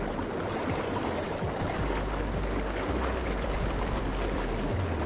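Rushing stream water: a steady, even wash of current flowing over a rocky riffle.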